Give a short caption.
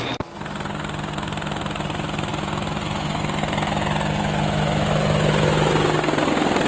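Quadcopter drone's propellers buzzing in a steady hum.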